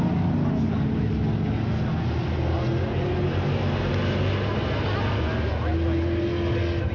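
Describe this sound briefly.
A field of dirt-track stock cars racing around an oval. Their engines run loud throughout, the pitch rising and falling again and again as cars accelerate, lift for the turns and pass.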